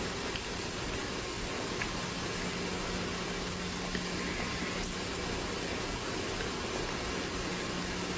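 Steady recording hiss with a low hum underneath, and a few faint taps.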